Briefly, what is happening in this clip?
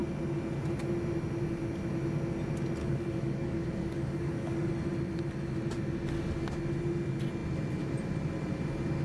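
Boeing 787-9 cabin noise during taxi: the jet engines running at idle give a steady rumble with a constant hum, and a few faint ticks come through now and then.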